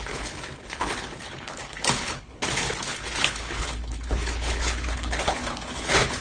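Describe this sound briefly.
Plastic bag crinkling as a monitor's power cord is handled and unwrapped: irregular rustling with a few sharper crackles.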